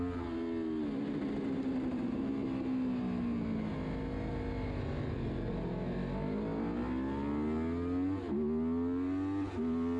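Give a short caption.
Honda VFR750 RC24's V4 engine at race speed, heard from an onboard camera.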